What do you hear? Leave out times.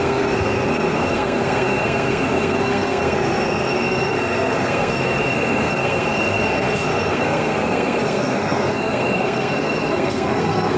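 CPE cast film machine running, its winder winding film onto a roll: steady machine noise with a constant high whine and a few light clicks.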